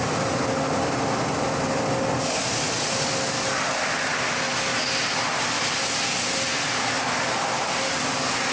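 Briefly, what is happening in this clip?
Toyoda FH60 horizontal machining center running, a steady whine over a hiss.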